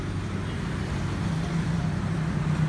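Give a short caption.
A motor vehicle's engine running steadily.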